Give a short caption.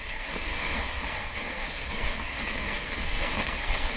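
Plastic bob sled sliding down a snow track: a steady scraping hiss of the sled on the snow, with a low, uneven wind rumble on the microphone.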